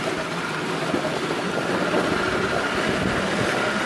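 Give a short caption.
Steady engine and wind noise of a moving vehicle, with a faint steady high tone, slowly growing louder.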